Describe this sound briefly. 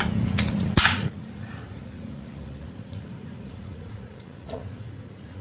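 Fingers clicking repeatedly against the pull tab of an aluminium Coca-Cola can.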